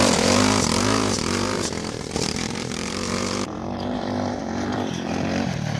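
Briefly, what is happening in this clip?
Small single-cylinder engine of an off-road go-kart buggy being driven hard over dirt, its pitch rising and falling with the throttle.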